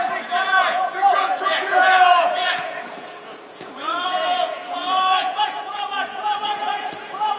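Men's voices shouting and calling at a football match, several overlapping, with a brief lull about two and a half to three and a half seconds in.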